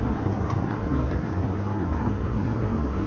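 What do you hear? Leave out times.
Steady in-flight noise inside an Airbus A320 at cruise: a constant rush of airflow and engine drone.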